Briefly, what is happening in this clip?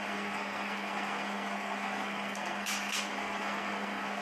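A few sharp metal clinks of steel bolts, nuts and an eye bolt being handled and fitted into a steel press attachment on a metal workbench, some single and some in quick clusters. Underneath runs a steady low hum with an even hiss.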